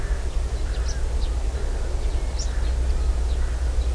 Cliff Ln, Bridlington, UK - grasshopper warbler ... in gannet territory ...
grasshopper warbler ... in gannet territory ... mics in a SASS ... bird calls ... songs from ... gannet ... kittiwake ... carrion crow ... curlew ... blackcap ... linnet ... whitethroat ... goldfinch ... tree sparrow ... wood pigeon ... herring gull ... some background noise ...
27 June 2018, ~07:00